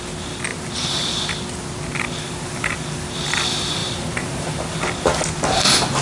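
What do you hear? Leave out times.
Metal dental scaler scraping tartar off a Labrador's canine tooth.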